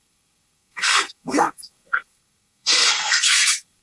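Karate kata practice: a handful of short, rushing bursts of noise, breath-like or cloth-like, broken by silences, as students move through their techniques.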